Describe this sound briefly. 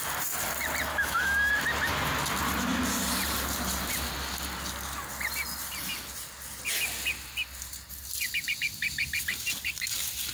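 Young hens stirring on a straw nest among shrub leaves, with rustling of leaves and straw.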